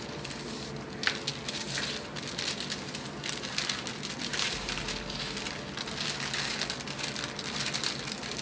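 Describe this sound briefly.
Scissors cutting through thin paper pattern, a string of soft, irregular snips mixed with the paper rustling and crinkling as it is turned and lifted.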